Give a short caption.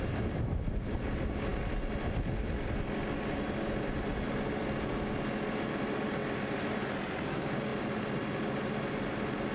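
Cummins ISX diesel engine of a Kenworth T800 crane truck running steadily while the Altec crane's boom is worked.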